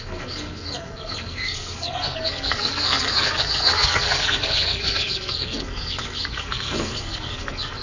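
A brood of newly hatched bantam chicks peeping continuously: many short, high chirps that fall in pitch, growing busier and louder about three to four seconds in.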